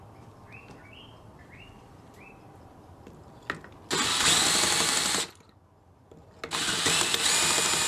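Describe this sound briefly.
Cordless drill spinning a MUSA F1 2.7cc single-cylinder four-stroke OHV model engine to start it, in three bursts with short pauses.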